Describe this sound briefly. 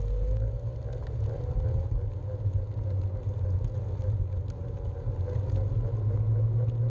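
Onewheel electric board's hub motor whining over the rumble of its tire on pavement. The whine rises and falls in pitch with speed.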